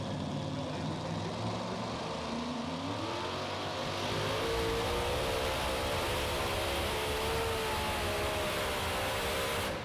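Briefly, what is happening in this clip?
Multi-engine modified pulling tractor's supercharged V8 engines revving up and running at full throttle under load.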